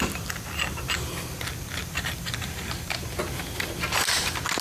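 Scattered light clicks and taps of metal tools being handled, with a quicker run of louder clicks near the end as the cordless drill is taken up.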